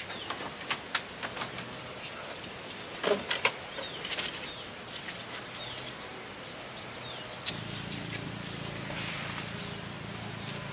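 Insects chirring steadily and high-pitched, with scattered light knocks and taps on a wooden porch floor in the first half. After a sharp click about seven and a half seconds in, a low steady rumble joins.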